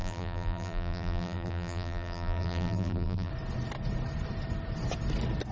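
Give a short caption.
Cabin noise of a Dual Mode Vehicle, the road-and-rail minibus, driving slowly in road mode: a steady low engine and road rumble with a faint whine.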